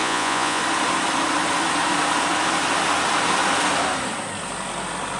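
Kubota Agri Robo SL60A robot tractor's diesel engine running steadily as it drives past close by, its rotary tiller churning the soil. The sound drops a little in level about three and a half seconds in.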